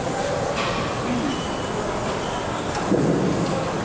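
Steady rushing noise of a gym's large ceiling fans blowing, with a few faint clinks and a brief louder sound about three seconds in.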